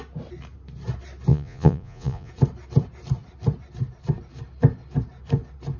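Chef's knife on a wooden cutting board: a short scrape at the start as chopped food is swept across the board, then steady chopping through mushrooms, the blade knocking the board about three times a second.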